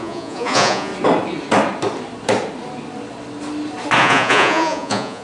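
A baby slapping his hands on a plastic high-chair tray, drumming: sharp smacks about every half second, then a louder, denser flurry about four seconds in.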